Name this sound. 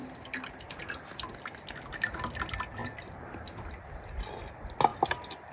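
dripping broth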